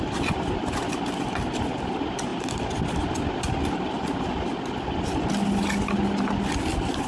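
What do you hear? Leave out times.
Sheet of paper being folded and creased by hand, with scattered crackles and taps, over a steady low rumble of background noise.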